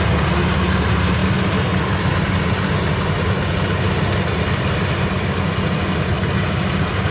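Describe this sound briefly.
Kubota rice combine harvester running steadily as it cuts and threshes rice: a continuous engine drone with the even rushing noise of the machinery, growing slightly fainter over the last part.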